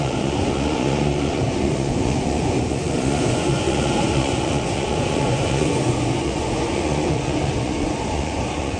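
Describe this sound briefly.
Tokyo Metro 10000 series subway train pulling out of an underground station platform, its cars running past with steady wheel-on-rail and motor noise.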